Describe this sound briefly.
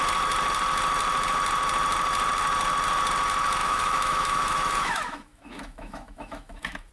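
Kenmore 1050 sewing machine with a Q-foot stitching an elastic stitch, the needle going in rapid even strokes.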